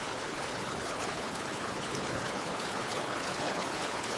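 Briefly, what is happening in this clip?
Steady rain, with two low rolls of thunder.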